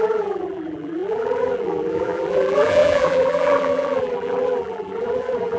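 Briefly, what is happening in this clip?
Storm Loki X4 Mini 4-inch FPV quadcopter's brushless motors and propellers whining, heard from its onboard camera.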